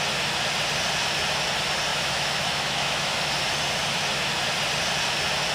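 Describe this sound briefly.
Boeing 737-700's CFM56 jet engines heard from the cabin: a steady rush of engine and air noise with a low hum.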